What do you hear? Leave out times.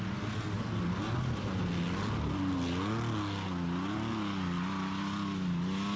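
Off-road race truck engine revving hard, its pitch rising and falling again and again with the throttle.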